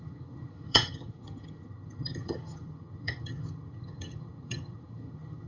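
Metal fork and spoon clinking and scraping against a plate while eating. One sharp clink comes about half a second in and is the loudest, followed by scattered lighter clinks.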